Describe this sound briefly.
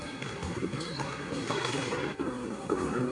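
Futsal ball being kicked and bouncing on a sports-hall court, the knocks echoing, with a few short high squeaks of trainers on the floor.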